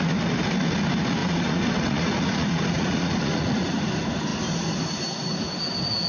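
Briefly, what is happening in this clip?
A freight train of self-unloading hopper wagons, hauled by an SM42 diesel shunting locomotive, rolling steadily past with a continuous rumble of wheels on rail.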